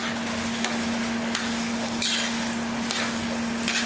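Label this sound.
spatula stirring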